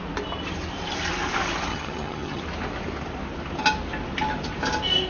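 Boiled mutton trotter broth being poured from a pressure cooker through a steel mesh strainer into a pot: a running pour that is heaviest a second or two in. A few light metal clinks of the cooker and strainer follow near the end.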